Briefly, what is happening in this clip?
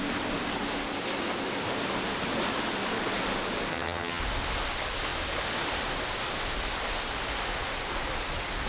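Steady rush of water and spray from outboard-powered fishing boats running at planing speed through choppy water.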